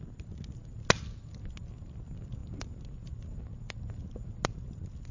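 Wood campfire burning: a low steady rumble of flames with frequent small crackles from the logs, and two loud sharp pops, the first and loudest about a second in, the other near four and a half seconds in.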